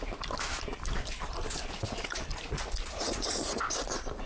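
Close-miked eating sounds: wet chewing of braised chicken wings with frequent lip smacks and mouth clicks, and a louder hissy smack about three and a half seconds in.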